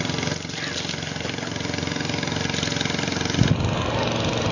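Small boat's outboard motor running steadily at low speed. About three seconds in, the sound changes abruptly and grows louder and lower, with a few low thuds.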